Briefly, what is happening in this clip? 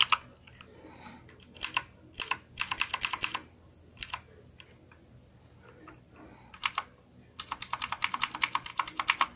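Keystrokes on a Redragon K580 VATA mechanical keyboard.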